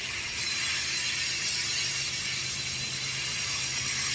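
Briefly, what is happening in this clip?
Loaded crude-oil tank cars of a freight train rolling slowly past, a steady rumble of steel wheels on rail with a thin, high squeal from the wheels on the curve.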